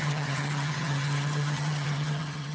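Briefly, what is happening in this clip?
Steady low hum with a faint hiss from an N scale model train running on DC power.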